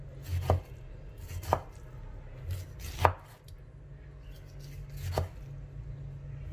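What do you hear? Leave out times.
Chef's knife slicing salted vegetable on a wooden chopping board.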